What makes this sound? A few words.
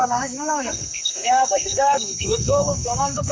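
insect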